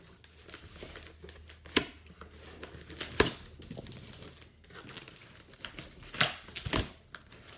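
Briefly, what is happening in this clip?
A knife slitting packing tape on a cardboard box, with irregular sharp rasps and crackles as the tape tears.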